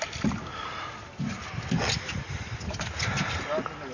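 Water lapping and slapping against the hull of a small boat drifting at sea, with a few short knocks.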